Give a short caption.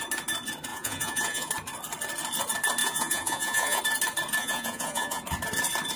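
A metal fork beating instant coffee, sugar and iced water fast in a glass, the tines clinking rapidly and continuously against the glass as the mixture is whipped toward a foam.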